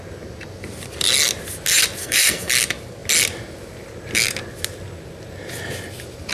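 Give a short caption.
Hand socket ratchet turning in a bolt on the oil filter cover of a Yamaha Big Bear ATV engine.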